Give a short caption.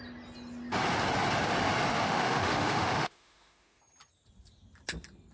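Water pouring over a river weir.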